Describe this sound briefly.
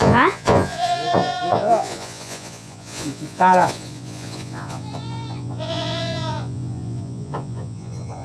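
Hammer driving nails through corrugated roofing sheets onto wooden rafters.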